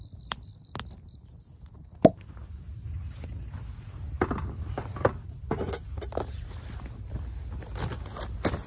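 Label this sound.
insect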